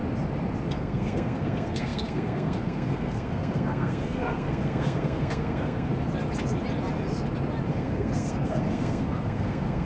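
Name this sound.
vehicle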